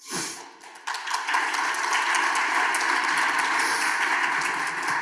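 Room of people applauding, a dense patter of hand claps that builds about a second in and holds steadily.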